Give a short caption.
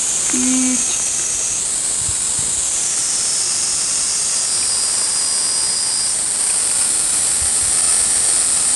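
Steady high-pitched chorus of cicadas, shifting slightly in pitch a few times.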